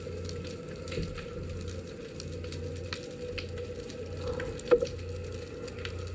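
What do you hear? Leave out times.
Underwater ambient sound.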